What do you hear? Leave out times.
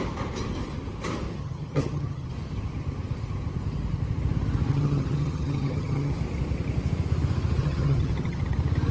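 Motorcycle engine running while riding.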